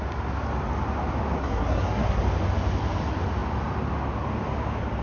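Diesel locomotives of an approaching loaded coal train heard from far off: a low, steady rumble.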